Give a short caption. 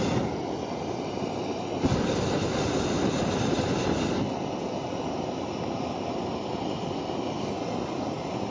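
Hot air balloon's propane burner firing with a steady roar, overhead in the basket.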